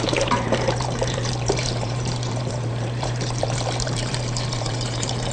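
Chicken stock pouring in a steady stream from a carton into a saucepan of hot roux, with a wooden spoon stirring through it.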